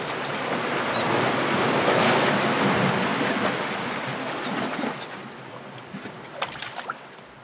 Ardnamurchan Point, Highlands, UK - Unexpected company
On my way to Corrachadh Mor (the little-known westernmost point of Great Britain) I stopped by the nearby lighthouse where two unaccompanied border collies greeted me. No one else was around at the time, and the two dogs followed me around for the rest of the day. We played some fetch and I shared my lunch, it was nice to not be so alone in such an isolated place. I never did find their owners (if they had any), at the end on the way back to my camp site they followed me for quite some time before running off somewhere else. In this recording they were barking at the water for some reason.